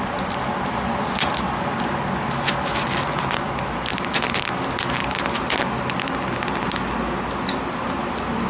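Small parrots (a budgie, a lineolated parakeet and a parrotlet) cracking millet seeds off a millet spray with their beaks: a scatter of sharp little clicks and crackles, thickest between about three and a half and six seconds in.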